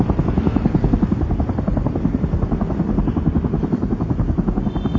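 Helicopter running, its rotor blades chopping in a rapid, steady beat over a low engine rumble.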